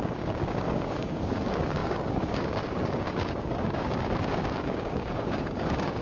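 Wind buffeting the microphone, held out of the window of a moving railway carriage, over the steady running noise of the train on the track.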